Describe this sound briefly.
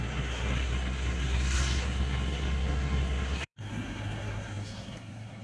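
Steady low rumble of a car driving slowly, heard from inside the cabin: engine and road noise, with a few light clicks and two short hisses.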